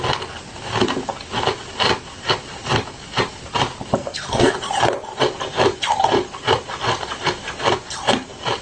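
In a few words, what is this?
chewing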